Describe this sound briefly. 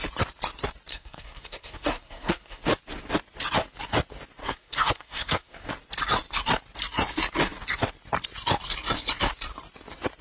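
A metal spoon scraping through a pot of freezer frost, and mouthfuls of the frost crunched between the teeth: a dense run of crisp crackles.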